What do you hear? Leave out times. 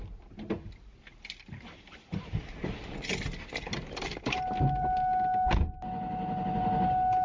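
A 2003–04 Mustang Cobra's supercharged 4.6 L V8 being cranked by the starter in two long tries, with a steady high whine, and never catching. It is a no-start traced to a failed fuel supply with no fuel pressure. A few clicks and knocks from the door and key come first.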